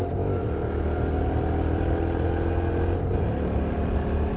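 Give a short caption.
2024 Honda NC750X's 745 cc parallel-twin engine and exhaust under hard acceleration.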